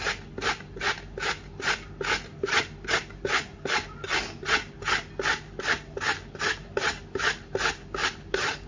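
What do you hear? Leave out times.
Carrot being grated on a metal box grater.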